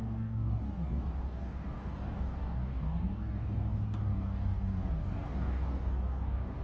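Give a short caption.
Road traffic passing close by: a steady low rumble of engines.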